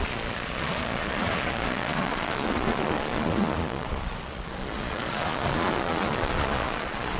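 Small waves breaking and washing up on a sandy beach, the surf rising and falling twice, with wind rumbling on the microphone.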